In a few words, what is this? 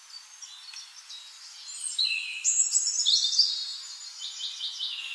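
bird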